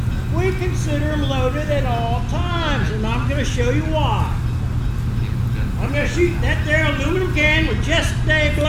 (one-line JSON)
{"title": "Old Abilene Town, near 215 SE 5th St, Abilene, KS, USA - Old Abilene Town Gunfight (Intro)", "date": "2017-08-27 16:02:00", "description": "*Caution: Loud sound at 1:27* Actors, portraying Wild Bill Hickok and others, begin their western gunfight show with a safety speech. An aluminum can is shot to demonstrate the danger posed by a blank cartridge. The diesel engine used by the Abilene & Smoky Valley Railroad maneuvers in the background. Stereo mics (Audiotalaia-Primo ECM 172), recorded via Olympus LS-10.", "latitude": "38.91", "longitude": "-97.21", "altitude": "348", "timezone": "America/Chicago"}